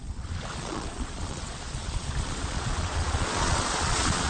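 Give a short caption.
A small sea wave breaking and washing up a sandy beach.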